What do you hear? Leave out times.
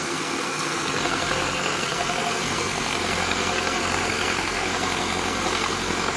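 JCB 3DX backhoe loader's diesel engine running steadily while the machine works a dirt bank with its front loader bucket, with a few short knocks along the way.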